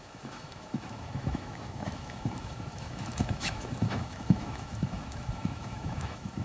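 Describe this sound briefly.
Pony's hooves cantering on arena sand: faint, soft, uneven thuds.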